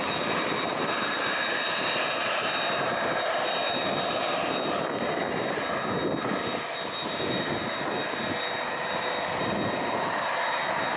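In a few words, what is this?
jet engine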